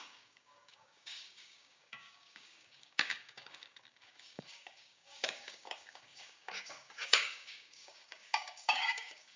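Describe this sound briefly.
Evaporated milk and cream poured into a stainless steel bowl, with scattered clinks and knocks as the can and cream cartons touch the bowl.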